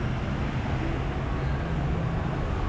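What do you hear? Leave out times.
Steady low rumble of shopping-mall background noise with indistinct shoppers' voices mixed in.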